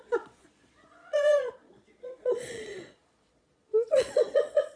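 Tabby cat meowing in quick runs of short, clipped calls, about five a second, with a couple of longer single meows between the runs.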